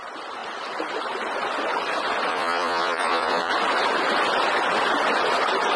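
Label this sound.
stream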